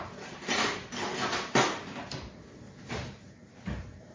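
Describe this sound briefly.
Kitchen cookware and utensils knocking and clattering, about seven separate strikes.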